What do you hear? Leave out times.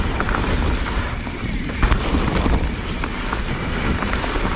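Mountain bike riding down a wet, muddy trail: steady rush of wind on the microphone mixed with the rolling of the tyres.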